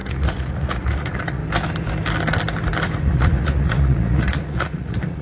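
Irregular light clicks and taps of birdseed and hard plastic bird-feeder parts being handled, over a steady low hum.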